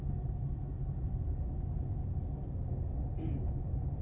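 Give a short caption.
Steady running noise inside a moving Dubai Metro train carriage: a low rumble with a steady humming tone over it and a few faint ticks.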